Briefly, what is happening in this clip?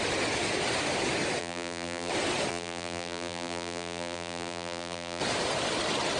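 Rushing runoff water pouring down a hillside and across a road, a steady loud rush.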